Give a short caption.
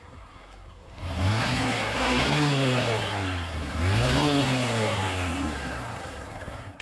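Honda Shine motorcycle's single-cylinder four-stroke engine running low.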